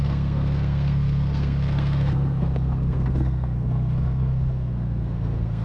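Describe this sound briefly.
Off-road truck engine running steadily at low revs.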